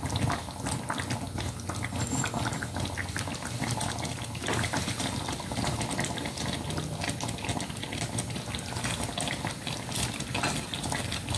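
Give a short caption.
Fish-head curry simmering in a pan with its oil risen to the top: faint bubbling made of many small pops, with a few sharper clicks now and then.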